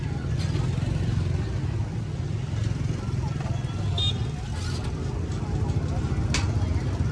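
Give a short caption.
Busy street ambience: motorbikes and scooters running past under a steady low rumble, with people talking around the stall.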